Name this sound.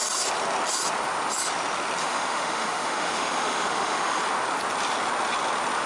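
noodle slurping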